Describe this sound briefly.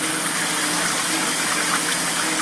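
Steady rush of flowing water at a fish lift trap, with a low steady machinery hum underneath.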